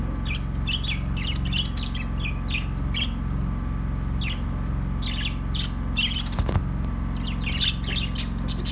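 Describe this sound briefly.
A flock of budgerigars chattering.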